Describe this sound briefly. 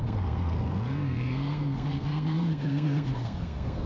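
Cummins 6BT six-cylinder turbodiesel in a Ford F-350 pulling hard under acceleration off-road. Its pitch climbs, holds high and drops several times as it runs up through the gears, over a steady rush of tyres on dirt.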